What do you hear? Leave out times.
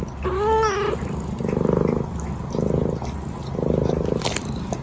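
Brown tabby cat purring steadily as it is stroked.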